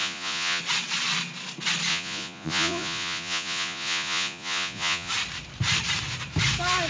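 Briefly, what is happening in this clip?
Backyard trampoline's springs and mat rasping and creaking under repeated bouncing and flipping, the noise rising and falling over and over.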